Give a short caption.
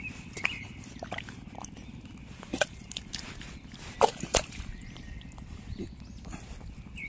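A bare hand digging into wet paddy mud at an eel burrow, with scattered squelches and sharp clicks.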